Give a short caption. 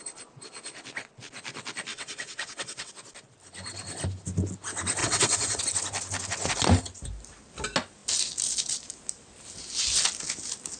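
A long knife sawing horizontally through a soft red velvet sponge cake.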